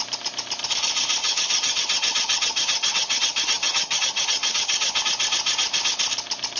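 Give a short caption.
Small two-stroke generator engine converted to run through a 12-volt solenoid inlet valve and an auxiliary exhaust, running with a rapid even beat of valve clicks and exhaust puffs.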